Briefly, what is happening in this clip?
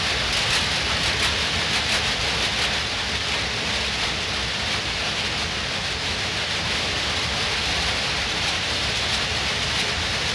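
Textile mill machinery running.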